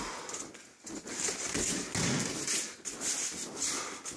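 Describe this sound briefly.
Boxing gloves landing in a sparring exchange: a handful of sharp smacks and thuds.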